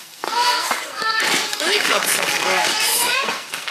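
Children's voices, talking and calling out in high pitch, with a short lull near the start.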